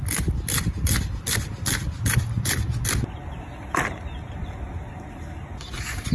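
Kitchen knife chopping celery on a thin plastic cutting mat laid on a table, a steady run of cuts about two and a half a second for some three seconds. A single sharp knock comes about four seconds in, and cutting starts again near the end, now on carrots.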